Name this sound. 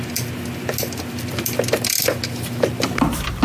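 ratchet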